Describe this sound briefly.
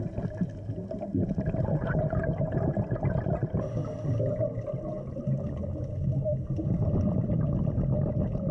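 Scuba regulator breathing heard underwater: continuous bubbling and gurgling of exhaled air.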